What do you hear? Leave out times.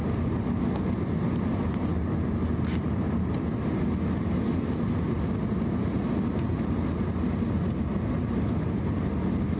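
Car driving at highway speed, heard from inside the cabin: a steady, low drone of engine and tyre noise.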